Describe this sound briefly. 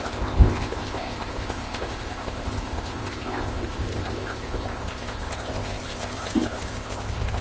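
Steady trickling and splashing of water running into a koi fry vat from a return pipe.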